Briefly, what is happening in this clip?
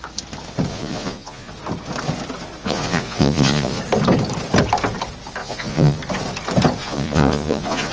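Irregular knocks, clunks and footsteps on a thin aluminium boat hull as a Suzuki 9.9 outboard motor is lifted off and carried along the boat.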